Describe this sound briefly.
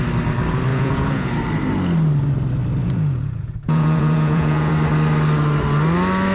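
Snowmobile engine running loud while riding, its pitch rising and falling as the throttle is opened and eased.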